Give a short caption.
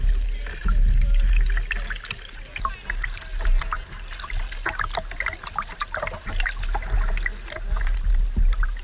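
Water splashing and dripping around a kayak being paddled, many small sharp splashes over a low rumble.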